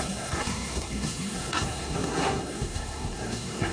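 A spatula stirring and scraping fenugreek-leaf saag in a non-stick frying pan over a soft sizzle, mixing in sprinkled flour to bind it. The scrapes come at an uneven pace, the loudest a little under two seconds in.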